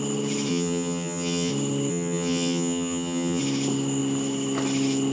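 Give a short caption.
Crickets chirping at night.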